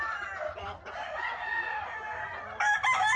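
Gamecocks crowing, one long crow running into the next, with a louder crow starting about two and a half seconds in.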